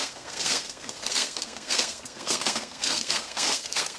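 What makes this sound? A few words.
footsteps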